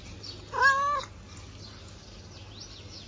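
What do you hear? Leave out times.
Kittens meowing again and again in short, high-pitched calls, about a dozen of them.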